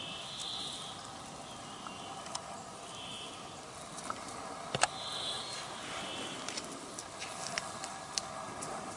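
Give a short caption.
Outdoor forest ambience: irregular sharp clicks and snaps.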